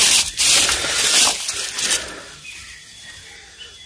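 Crunching of dry leaves and twigs underfoot: four steps in the first two seconds, then quiet.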